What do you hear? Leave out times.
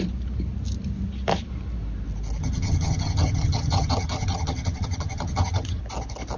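Caran d'Ache Luminance colored pencil rubbing and scratching on paper as colour swatches are filled in, with a few sharp clicks.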